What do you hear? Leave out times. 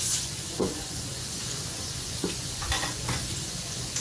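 Tadka oil sizzling steadily in a frying pan with chana dal, urad dal, cumin and mustard seeds frying in it. A few sharp clicks sound through it.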